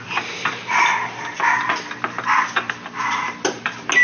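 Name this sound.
kitchen utensils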